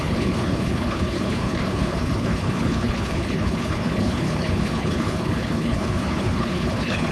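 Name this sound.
cat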